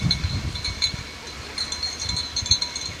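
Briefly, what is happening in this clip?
Gusts of wind buffeting the microphone in low rumbling bursts.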